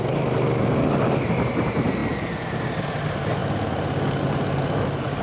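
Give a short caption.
Motorcycle engine running steadily while riding, with wind noise on the microphone.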